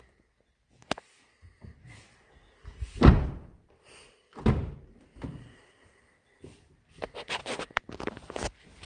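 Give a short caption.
Rear seatbacks and doors of a 2012 Kia Soul being folded, latched and shut.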